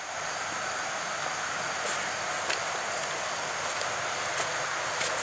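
Steady outdoor creek ambience: an even hiss of flowing stream water, with a few faint ticks.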